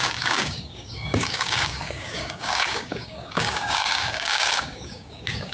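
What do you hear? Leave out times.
Coconut husk being torn off by hand.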